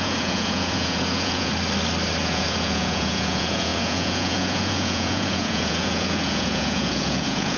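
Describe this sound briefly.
John Deere tractor's diesel engine running under heavy load as it drags a weight-transfer pulling sled.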